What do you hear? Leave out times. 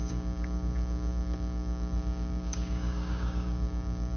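Steady electrical mains hum, a low buzz with many even overtones.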